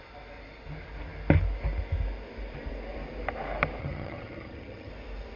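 Muffled underwater sound in a koi show vat, with a steady low rumble and a few sharp knocks: one about one and a half seconds in, and two more a little after the middle.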